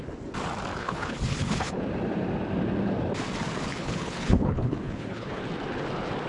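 Dog sled runners hissing and scraping over snow and ice, with wind rumbling on the microphone; the hiss comes and goes in stretches, and there is a single thump about four and a half seconds in.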